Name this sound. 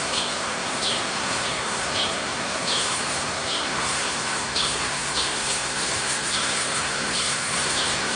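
animal chirps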